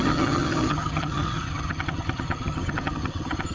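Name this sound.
dirt bike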